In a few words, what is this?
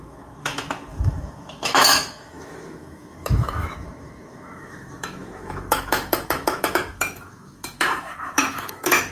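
spoon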